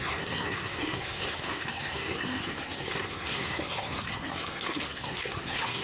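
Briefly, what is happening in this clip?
Steady trickle of water running into a small fish pond, with light splashing throughout.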